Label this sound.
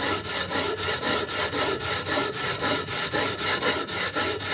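scrubbing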